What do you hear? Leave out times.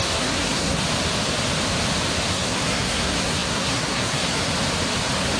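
Steady rush of a waterfall and fast river current, the water swollen and strong after heavy rain.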